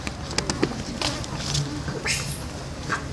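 Macaques in an outdoor troop: scattered light clicks and scuffles, then one short high squeal rising steeply in pitch about two seconds in.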